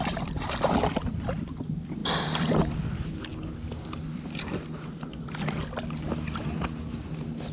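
Water sloshing and splashing around a landing net as a large bream is netted beside a float tube, with scattered knocks and clicks of the net and rod being handled and one sharp click about four seconds in, over a steady low hum.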